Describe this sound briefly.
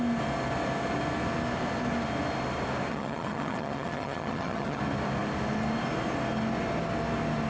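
A bucket truck's engine and boom running amid street noise.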